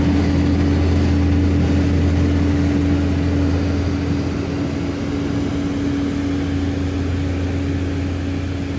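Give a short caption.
Heavy haul truck pulling a multi-axle trailer loaded with a mobile crane, its engine making a steady low drone with a held hum that fades gradually as the rig moves off into the distance.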